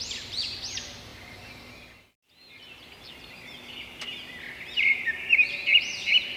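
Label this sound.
birds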